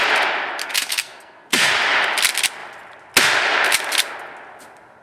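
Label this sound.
shotgun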